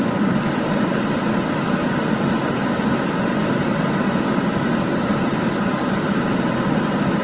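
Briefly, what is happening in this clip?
Steady road and engine noise from inside a moving car's cabin, an even rushing drone with no change in level.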